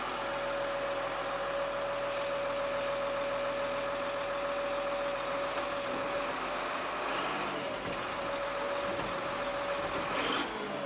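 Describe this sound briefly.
Changlin wheel loader's diesel engine running steadily with a high whine over it as the lift arms are worked.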